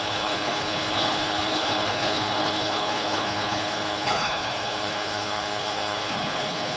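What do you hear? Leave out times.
Train running.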